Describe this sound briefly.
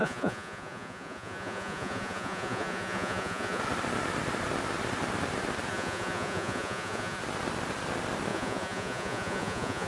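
Steady, even rush of wind on the microphone outdoors.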